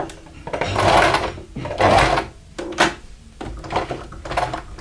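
Singer Tradition domestic sewing machine stitching in a few short bursts, with sharp clicks between them.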